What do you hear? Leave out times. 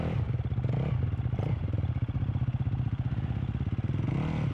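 Several enduro motorcycle engines revving under load on a steep, rocky climb. Their pitches rise and fall and overlap.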